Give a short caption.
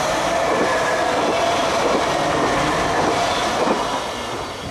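Stadler GTW articulated railcar passing at speed.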